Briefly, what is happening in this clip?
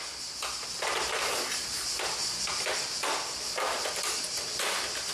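Plastic cover of an HP Deskjet 3055A scanner assembly being prised off with a small screwdriver: a run of irregular clicks, small snaps and scrapes of plastic.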